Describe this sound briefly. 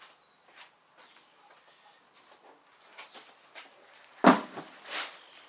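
An empty plastic meat crate being handled and set down on a platform scale.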